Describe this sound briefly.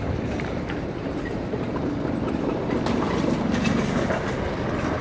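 Steady outdoor background noise.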